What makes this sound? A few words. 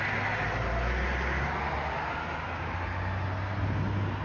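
thunder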